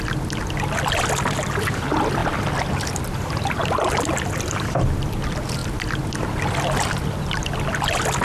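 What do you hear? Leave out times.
Canoe paddle strokes.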